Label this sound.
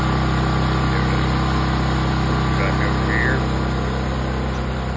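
pressure washer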